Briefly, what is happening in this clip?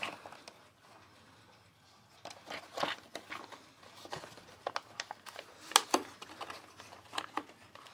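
Cardboard-backed plastic blister pack being torn and crinkled open by hand, in irregular crackles and rips with a couple of short pauses.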